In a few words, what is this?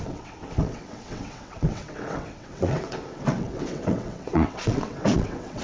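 footsteps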